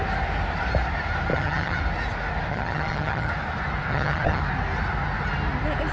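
A huge flock of snow geese calling all at once, a steady dense chorus of overlapping honks. A few brief low thumps cut through it, the loudest about four and a half seconds in.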